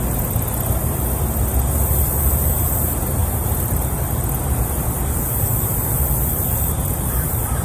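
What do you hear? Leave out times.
Outdoor ambience beside a creek: a steady high-pitched hiss with a low, even rumble beneath it, and no distinct single sounds standing out.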